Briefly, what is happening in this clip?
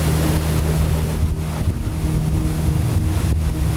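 Motorboat engine running steadily at speed, a constant low hum under the rush of water and wind.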